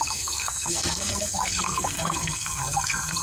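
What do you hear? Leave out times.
Spring water trickling and dripping from a rock overhang into the open mouth of a stainless steel bottle, a steady patter of small drips and splashes as the bottle fills.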